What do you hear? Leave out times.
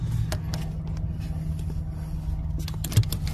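Irregular clicks and light knocks from hand work under a car's dashboard, over a steady low hum.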